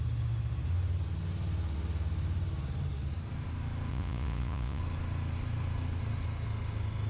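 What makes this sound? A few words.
motorcycle engine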